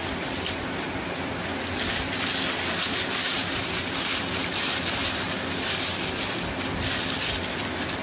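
Thin plastic bag crinkling and rustling in irregular crackles as it is untied and pulled open by hand, over a steady low background hum.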